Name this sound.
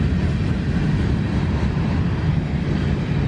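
freight train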